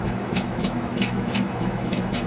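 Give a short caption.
Boiled wakegi scallion leaves popping and crackling under a kitchen knife pressed along them on a plastic cutting board, a "buchi-buchi" sound made by the slime inside the leaves being squeezed out.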